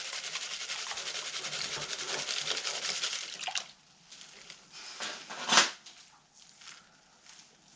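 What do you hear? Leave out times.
Water sloshing and swishing in a gold pan as sluice concentrate is panned down, in uneven swirls with short pauses and a couple of sharper knocks.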